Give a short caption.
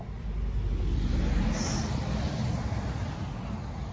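Road traffic noise from a motorway-class dual carriageway.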